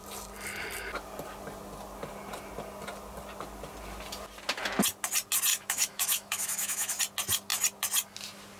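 A knife blade being honed on a steel sharpening rod: quick metal-on-metal scraping strokes, several a second, starting about four and a half seconds in and stopping near the end. Before them there is only faint handling of the glue bottle and the shoe part.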